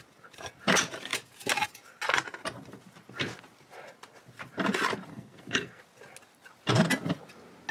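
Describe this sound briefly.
Thin sheet metal being bent and worked by hand in a steel bench vise: irregular clanks, taps and rattles of the sheet against the vise jaws, with stretches of metal scraping and rubbing.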